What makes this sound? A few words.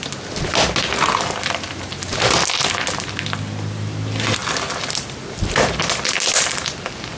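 slime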